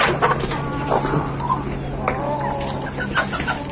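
A backyard flock of chickens clucking quietly, with short scattered calls and a few sharp clicks.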